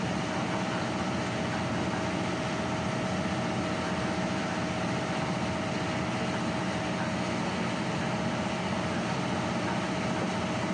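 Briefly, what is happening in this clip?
Kiha 183 diesel multiple unit idling at a standstill: a steady diesel engine hum with a constant whine on top.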